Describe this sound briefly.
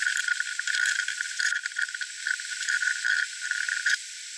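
A small animal foraging on the ground.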